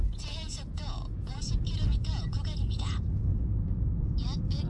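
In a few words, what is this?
turn signal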